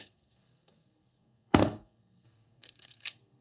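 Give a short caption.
Stainless steel mixing bowls handled with scattered clinks and knocks.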